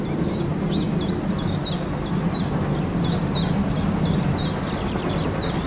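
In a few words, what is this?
train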